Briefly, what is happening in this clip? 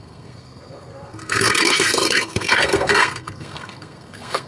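Hands sloshing water and leafy greens in metal basins, with splashes and small knocks against the metal.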